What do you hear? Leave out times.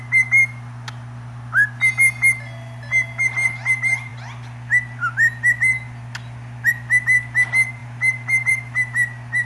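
Cockatiel whistling.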